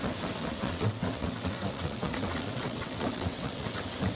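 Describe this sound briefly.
Stone crushing plant running: jaw crushers and belt conveyors giving a loud, steady mechanical rattle with a dense, irregular clatter of knocks.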